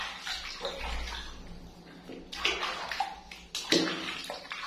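Water splashing and sloshing in a plastic bathtub as a hand scoops and pours it over a monkey, with sharper splashes about two and a half and three and a half seconds in.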